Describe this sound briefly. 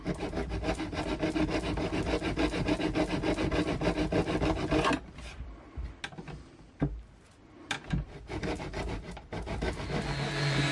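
Wooden slats knocking and clicking as they are handled and fitted onto wooden dowel pins.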